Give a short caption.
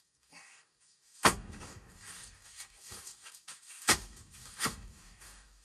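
Split firewood logs clunking against each other as they are handled and stacked.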